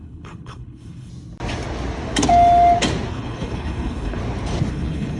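Subway fare gate beeping briefly with a sharp click as it opens, over the steady hiss and rumble of a subway station. A second, longer beep with a loud click comes near the end.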